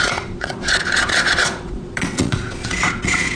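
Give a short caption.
Hard plastic toy food handled close to the microphone: plastic fries clicking and rubbing against each other and their cardboard carton.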